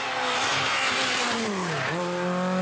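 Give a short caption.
A succession of rally cars driven flat out on a tarmac stage, their engines revving hard and rising and falling in pitch through gear changes and lifts off the throttle.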